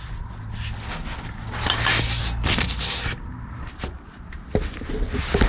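Handling noises under a vehicle: scraping and rustling with a few sharp knocks as a gloved hand works at the engine block, applying gasket shellac around a freeze plug hole. A steady low hum runs underneath during the first half.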